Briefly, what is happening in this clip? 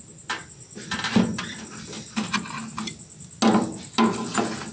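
Long kitchen knife cutting through a firm slab of homemade chocolate on a plastic cutting board.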